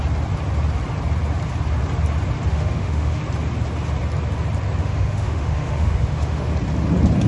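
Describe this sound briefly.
Steady rain with a low rumble of thunder underneath.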